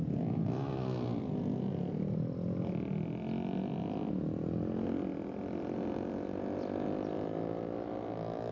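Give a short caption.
Small Honda single-cylinder four-stroke motorcycle engines running and revving.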